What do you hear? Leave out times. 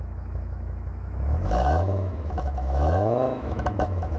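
A short beep.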